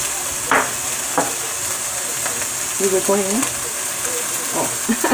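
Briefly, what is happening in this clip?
Shrimp sizzling in a hot wok, a steady high hiss.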